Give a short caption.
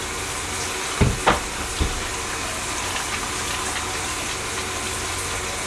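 Bathroom sink tap running steadily into the basin during face washing.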